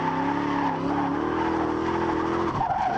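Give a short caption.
Fox-body Mustang's 5.0 V8 at high revs while drifting, heard from inside the car, with tyres squealing continuously. The engine note drops sharply and climbs back several times as the revs are let off and picked up again.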